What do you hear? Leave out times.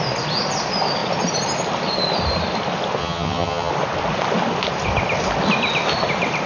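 Small brook running into a pool, a steady rush of flowing water.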